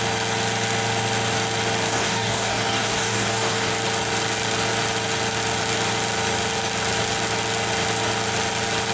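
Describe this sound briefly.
Challenger II ultralight's engine and propeller droning steadily in cruise flight.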